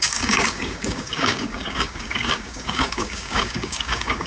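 Close-up eating sounds: irregular bites and chewing, with sharp clicks and crunches at uneven intervals.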